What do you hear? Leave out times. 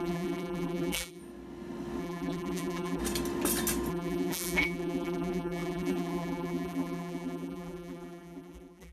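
Hammer blows on a handheld punch stamping texture into a red-hot steel tray on an anvil: a handful of separate sharp metallic strikes, each well apart, over a steady droning hum.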